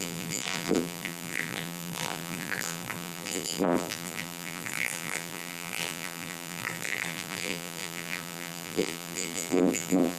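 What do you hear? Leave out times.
A kitten crunching dry cat kibble, with many short, irregular crunches as it bites and chews.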